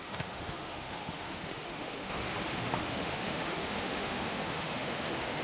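Creek water running over rocks, a steady rushing hiss that gets louder about two seconds in.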